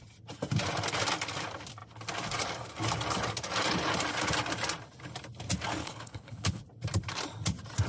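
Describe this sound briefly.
Clear plastic vapour-barrier sheet crinkling and rustling as it is pulled up and smoothed against a wall, with a dozen or so sharp clacks from a handheld fastening gun tacking it in place.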